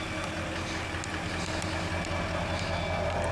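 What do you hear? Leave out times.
Chevrolet LB7 Duramax 6.6-litre V8 turbodiesel idling steadily.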